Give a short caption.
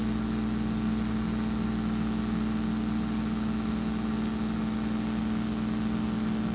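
A steady, unchanging machine hum with a low droning tone.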